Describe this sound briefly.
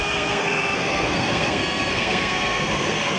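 F-16 jet engine whining steadily.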